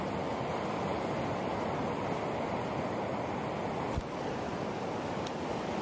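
Ocean surf breaking on a sandy beach: a steady wash of noise, with a short click about three and a half seconds in.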